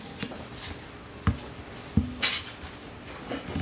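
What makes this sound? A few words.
tools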